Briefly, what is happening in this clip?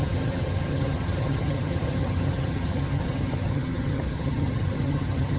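Amtrak GE Genesis diesel-electric locomotives idling with the train standing at the platform.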